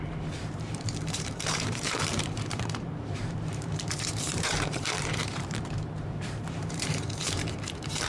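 Foil wrappers of Topps Chrome Update baseball card packs crinkling and tearing as the packs are opened by hand, in a few short rustling bursts, the clearest about one and a half and four and a half seconds in.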